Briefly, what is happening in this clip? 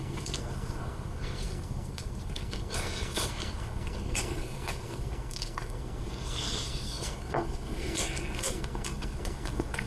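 Fried chicken being bitten and chewed, with scattered crisp crackles and clicks over a low steady hum.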